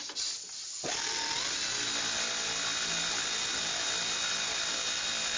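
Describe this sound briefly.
Pneumatic air ratchet running down the mounting bolts of a front wheel hub bearing assembly. A brief burst comes first.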